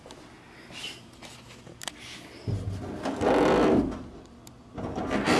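Plastic push-in clips being tugged and pried out of the underside of a Jeep TJ hood: a few light clicks, then two long bursts of scraping and rattling, the first about two and a half seconds in and the second near the end.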